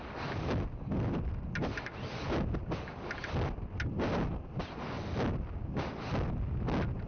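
Air rushing and buffeting over the microphone of the onboard Mobius action camera in its shroud on a high-power rocket in flight. The loud wind noise surges and eases in gusts about every half second to a second.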